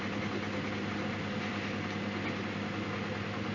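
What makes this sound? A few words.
hum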